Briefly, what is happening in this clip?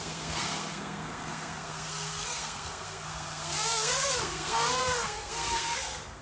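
FPV racing quadcopter's electric motors and propellers whining.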